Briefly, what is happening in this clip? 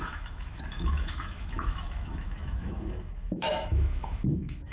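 Wine being poured from a glass bottle into wine glasses. Several sharp clinks and knocks of glass on glass and on the table come through it.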